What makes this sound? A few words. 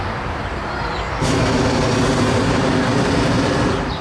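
balloon burner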